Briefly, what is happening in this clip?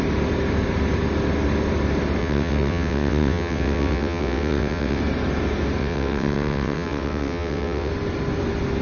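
Citroën 2CV's air-cooled flat-twin engine running steadily.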